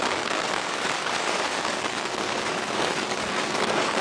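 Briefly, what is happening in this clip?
Steady crackling hiss from a faulty recording microphone, loud and full of small crackles, over a faint steady hum from the MAN Lions City Hybrid city bus as it is manoeuvred.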